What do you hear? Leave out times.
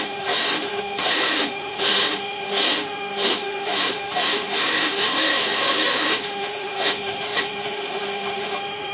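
Servo motors and gear trains in a Collins 331A-8K horizontal situation indicator whirring in short stop-start bursts, driving the compass card and course arrow quickly round to follow hand-turned synchros.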